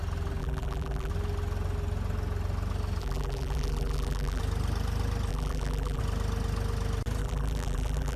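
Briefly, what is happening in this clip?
Deutz-Fahr tractor's diesel engine running steadily under way on a dirt track, heard from the seat over the hood.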